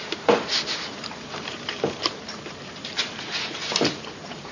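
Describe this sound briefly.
A Pembroke Welsh Corgi's claws clicking and tapping at an irregular pace on a parquet wood floor as she spins in circles, with a few louder knocks among them.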